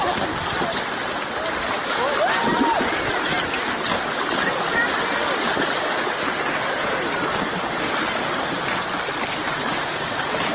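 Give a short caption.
Shallow river riffle rushing steadily over rocks, with occasional paddle splashes from inflatable kayaks passing close by.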